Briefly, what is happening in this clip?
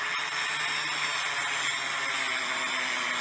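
Angle grinder with a thin cutoff disc cutting through a conch shell, lopping off the spire to make a conch horn: a steady motor whine over a gritty grinding hiss.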